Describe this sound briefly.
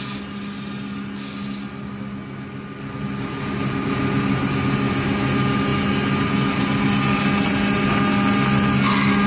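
CNC router's water-cooled spindle milling aluminium sheet.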